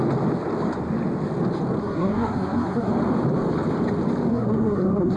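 Steady rumbling wind buffeting the camcorder microphone on a boat at sea.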